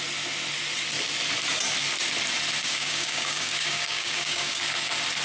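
Carrot and beetroot strips sizzling in hot oil in a kadhai: a steady frying hiss, with a light knock about one and a half seconds in.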